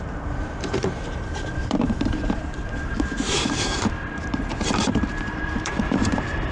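Clicks and knocks of jump-starter clamps and cables being handled and clipped onto the car's jump points, with two short rustling hisses around the middle over a faint steady whine.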